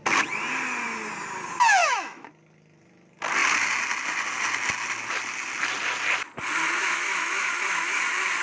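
Electric countertop blender blending eggs, shallots and spring onion into a seasoning paste. It starts with a short burst that spins down with a falling whine. After a pause it runs steadily in two longer stretches with a brief stop between them.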